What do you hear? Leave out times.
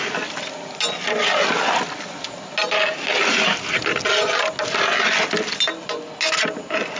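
Liquid splashing and sloshing in a large pot of goat head curry as coconut is added and stirred in with a metal ladle, with occasional clicks of the ladle against the pot.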